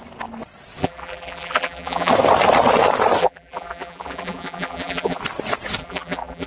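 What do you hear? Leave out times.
Objects being crushed under a slowly rolling car tyre, in a series of separate clips.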